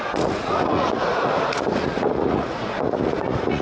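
A string of sharp, irregular cracks and thuds, several a second, over a steady crowd noise that echoes in the hall: a pro-wrestling match in progress, with bodies and feet hitting the ring.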